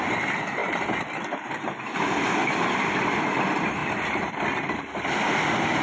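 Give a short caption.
A load of bricks sliding off a raised tipping trolley and clattering continuously onto the pile, with a tractor engine running underneath.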